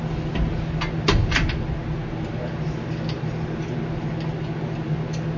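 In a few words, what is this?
hand tools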